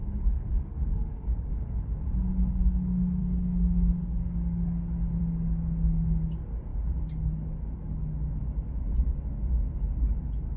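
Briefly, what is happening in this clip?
Cabin noise of a Boeing 737-800 taxiing: the steady low rumble of the jet engines at taxi power and the wheels rolling, with faint rattles and clicks from the cabin.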